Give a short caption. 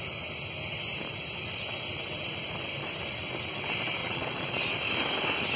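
Loaded iron-ore hopper wagons of a freight train rolling past, a steady hiss of steel wheels on rail.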